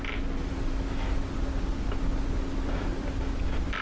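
Computer mouse clicking: two quick clicks at the start, a few faint ticks, then a sharper click at the end, over a steady low hum.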